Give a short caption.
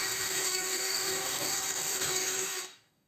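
Drill with a 6 mm bit running as it cuts through a small metal bushing clamped in a vise, widening its hole to 6 mm.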